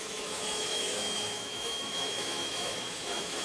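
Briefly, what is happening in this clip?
A metal coin spun and rattling on a wooden tabletop: four short bursts of fast clatter as it wobbles down, and one single click, over a steady background hiss with a faint high whine.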